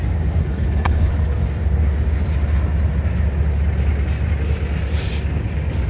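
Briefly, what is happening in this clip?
Freight cars rolling past at close range with a steady low rumble of wheels on rail.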